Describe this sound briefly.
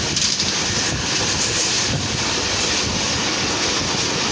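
Pakistan Railways passenger train running along the track: a steady rumble with a light rattle of the wheels over the rails, heard from an open window at the front of the train.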